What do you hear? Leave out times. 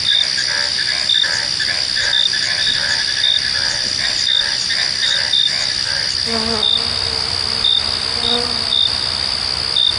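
Night-time insect chorus.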